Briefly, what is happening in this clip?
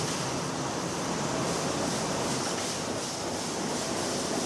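Zangs 117 Schiffli embroidery machine running.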